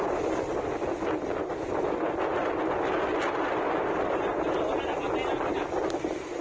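Strong wind buffeting a phone's microphone on a ship's deck in heavy weather: a steady, loud rushing noise, with a couple of faint clicks partway through.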